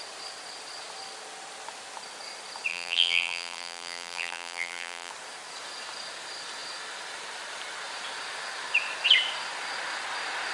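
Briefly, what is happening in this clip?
An insect's steady, rapidly pulsed high trill.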